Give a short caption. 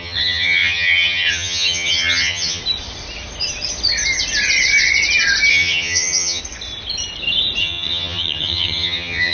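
Small songbirds chirping and singing.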